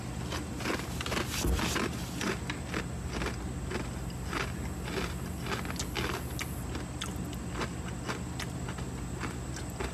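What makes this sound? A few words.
chewing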